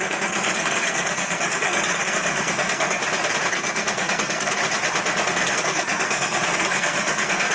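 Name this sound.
steam engine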